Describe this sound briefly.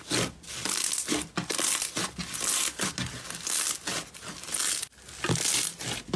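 Thick blue slime being squeezed and punched by hand in a plastic tub.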